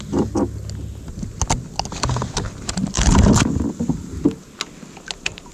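Handling noises in a kayak: small clicks and knocks of fishing pliers, a fish-gripping tool and tackle as a northern snakehead is unhooked, with one louder rush of noise lasting about half a second, about three seconds in.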